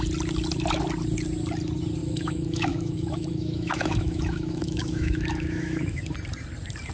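Otters splashing and paddling through shallow muddy water, with many short sharp splashes and gurgles. Under them runs a steady low hum that stops about five and a half seconds in.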